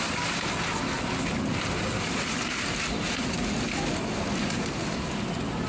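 Wind rushing and buffeting on the microphone, a steady, fluctuating noise.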